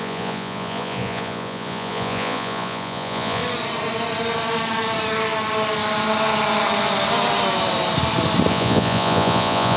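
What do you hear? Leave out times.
Small quadcopter drone's propellers whining as it descends and hovers low, the pitch wavering up and down.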